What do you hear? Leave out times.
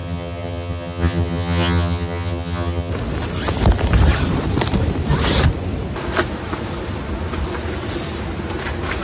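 Zippers being run along the edges of a camping shelter's wall panels as urethane windows are fitted: several short zips.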